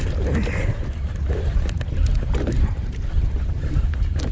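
Steady low rumble and wind buffeting the microphone aboard a small fishing boat at sea, with scattered knocks and clicks.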